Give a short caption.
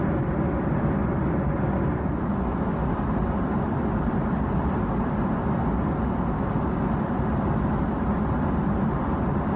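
Steady airliner cabin noise in flight inside a Boeing 777-300ER: air rushing along the fuselage over the hum of its GE90 engines.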